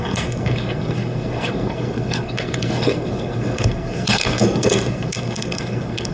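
Plastic Lego bricks clicking and clacking as they are handled and pressed together, with a cluster of louder clicks a little past halfway.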